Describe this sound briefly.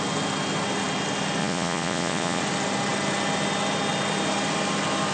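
Ride-on vacuum machine's engine and suction fan running steadily with a constant hum, growing gradually louder as it drives closer.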